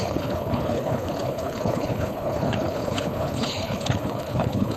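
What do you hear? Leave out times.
Steady noise of a vehicle on the move, with many small rattles and knocks.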